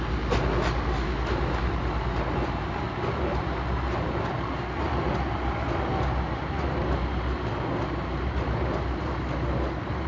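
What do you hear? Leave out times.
Steady roar of a large stadium crowd with a deep rumble underneath during the team's run-out.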